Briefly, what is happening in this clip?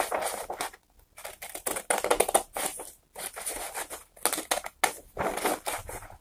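Scissors cutting through a sheet of A4 paper: a faint, irregular run of short snips.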